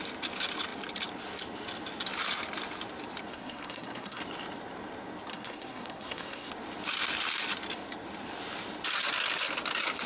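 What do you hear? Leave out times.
Paper food wrapper of a Taco Bell order crinkling and rustling in bursts as it is handled, with bites and chewing, in a car cabin.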